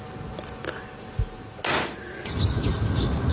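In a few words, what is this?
birds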